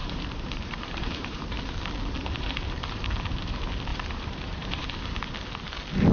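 Bicycle tyres rolling over a crushed-gravel trail, a steady crunching crackle of small stones under a low rumble. About six seconds in, wind buffeting on the action-camera microphone turns loud.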